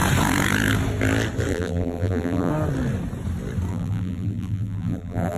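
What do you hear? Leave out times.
Motorcycle engines revving, the pitch rising and falling in repeated surges as riders pull wheelies.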